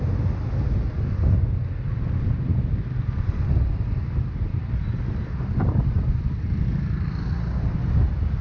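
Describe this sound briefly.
Outdoor city ambience: a steady low rumble of traffic, with wind on the microphone.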